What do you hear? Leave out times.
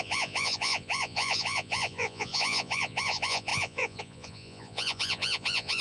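White-browed crake calls.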